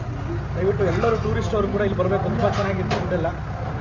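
A man talking, with other voices, over a steady low hum; a single sharp click about three seconds in.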